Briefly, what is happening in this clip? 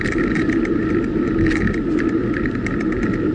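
Steady rushing noise of a road bike in motion, wind and tyre noise picked up by the bike's camera.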